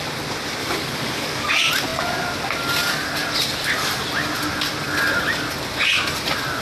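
Animal calls: two short, harsh cries, about one and a half and six seconds in, with short rising chirps between them.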